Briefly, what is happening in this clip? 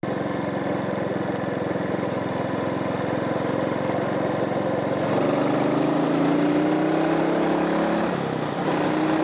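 Suzuki Boulevard S40's single-cylinder engine heard from the handlebars while riding.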